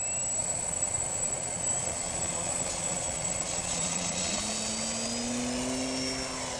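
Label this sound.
RC airplane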